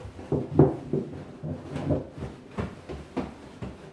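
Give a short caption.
Plastic capsule eggs clattering and rustling inside a cardboard box as a hand rummages through them.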